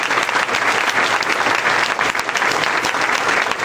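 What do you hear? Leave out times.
Audience applauding: a long, steady round of clapping from many hands.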